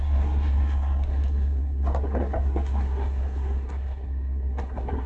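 Silvertip badger shaving brush whisking shaving-soap lather in a bowl: soft, wet, even swishing, with a few sharper ticks about two seconds in and again near the end.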